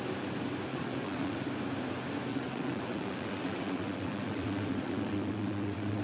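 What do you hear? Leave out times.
Boat engines droning steadily over the rush of churning, choppy water.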